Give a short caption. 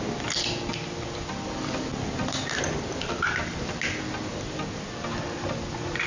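Eggshells cracking and being pulled apart over a glass bowl as eggs are broken into it.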